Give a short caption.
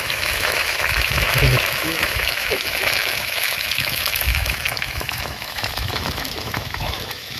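Trout sizzling as it fries in oil in a pan over a Swedish torch log stove: a steady frying hiss, loudest just as the fish goes into the hot pan and easing off later.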